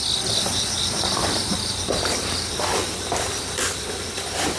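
Insects chirping in a steady, evenly pulsing high drone, with a few faint taps and one sharp click about three and a half seconds in.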